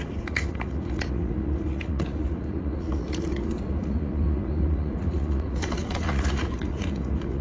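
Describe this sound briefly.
Plastic food packaging being torn open and crinkled in several separate bursts of rustling, over a steady low hum.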